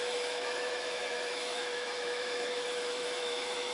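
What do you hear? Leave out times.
Handheld heat gun running on its high setting: a steady rush of blown air with a constant whine.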